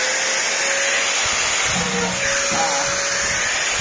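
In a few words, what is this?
angle grinder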